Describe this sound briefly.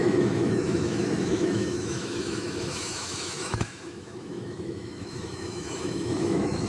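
Gas cutting torch flame running steadily as it cuts a slot through the steel housing of a Maxi spring brake chamber, to let the loaded spring out before scrapping.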